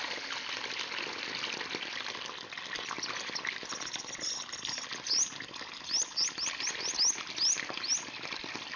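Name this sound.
pouring water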